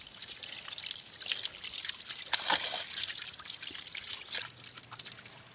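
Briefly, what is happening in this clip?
Water running from a bamboo pipe spout and splashing onto wet ground and stones, with small irregular splashes throughout.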